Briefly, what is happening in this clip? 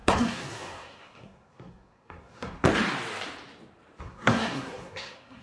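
Feet landing and stamping on a wooden stage floor: three heavy thuds, each ringing on in the room, with lighter footfalls between.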